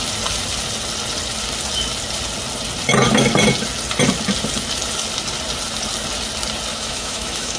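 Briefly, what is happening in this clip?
Plant-based burger patties sizzling steadily in a stainless steel frying pan.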